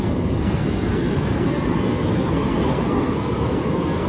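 Wind buffeting the microphone over breaking ocean surf: a steady, loud low rumble.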